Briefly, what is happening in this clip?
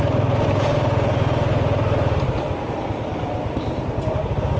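Small motorcycle engine running steadily while riding, with a fine even pulse to its hum.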